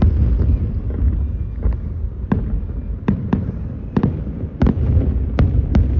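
Aerial fireworks bursting overhead: about ten sharp bangs at irregular intervals, over a continuous low rumble.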